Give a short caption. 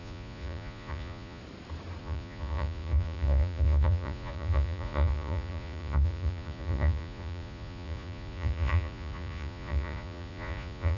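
Hands handling a small notebook and photo prints on a desk.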